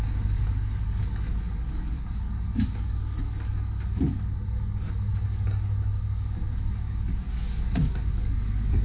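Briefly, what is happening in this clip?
Steady low machinery drone of a motor yacht's onboard systems heard inside a cabin.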